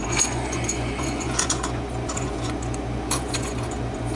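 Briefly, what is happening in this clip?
Pliers working on a brass Trelock euro cylinder lock as it is taken apart. Scattered light metallic clicks and taps, with the keys hanging in the lock jingling, over a steady low hum.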